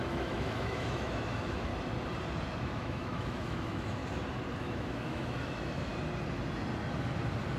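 A diesel freight train passing: a Canadian Pacific and a BNSF locomotive running with the steady rumble of the train rolling by.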